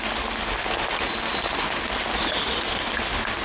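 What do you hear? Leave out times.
Footsteps walking through fallen leaves on a forest floor: a steady rustle with many small crackles and crunches.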